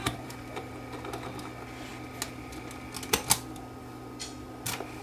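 Small plastic clicks and clacks from the portable cassette recorder being handled and its keys and switches being worked: a few quick clicks at the start, then single clicks, including a close pair, spaced over the next few seconds.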